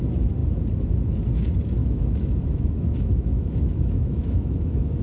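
Steady low rumble of engine and airflow noise inside an Airbus A321 cabin on final approach, with flaps extended.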